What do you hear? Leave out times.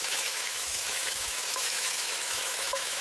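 Pieces of impala neck sizzling as they brown in hot fat in a cast-iron potjie, turned with a wooden spoon.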